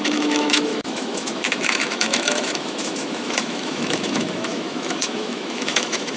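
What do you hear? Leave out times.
Small, scattered clicks and taps of a nut driver turning out a plastic air box's fastener and of hands working the intake snorkel and hose clamp.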